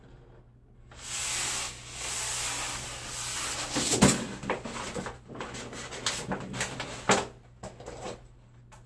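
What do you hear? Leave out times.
Wallpaper being unrolled and smoothed by hand onto a pasted wall.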